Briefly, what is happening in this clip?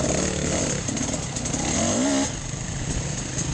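Off-road enduro motorcycle engine running hard under a rider.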